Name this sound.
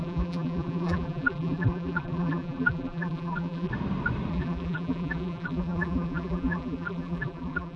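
car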